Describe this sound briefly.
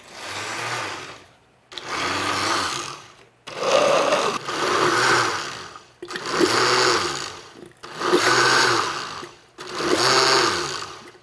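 Countertop blender puréeing steamed pumpkin, cream and water into a thick soup.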